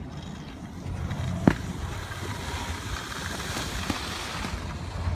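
Wind rumbling on the microphone, joined by the hiss of skis scraping over packed snow as a skier slides up and stops close by. A single sharp knock about one and a half seconds in stands out above the rest.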